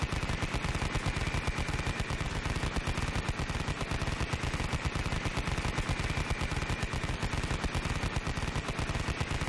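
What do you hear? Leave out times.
Machine gun firing full-auto without a pause, a fast unbroken stream of shots.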